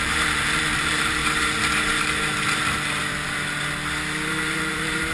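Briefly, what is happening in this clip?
Snowmobile engine running under way, its pitch drifting gently up and down with the throttle, over a steady hiss.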